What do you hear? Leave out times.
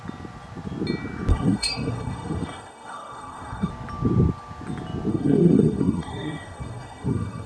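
Wind chimes ringing irregularly in the breeze, several clear tones overlapping and ringing on. Gusts of wind buffet the microphone underneath.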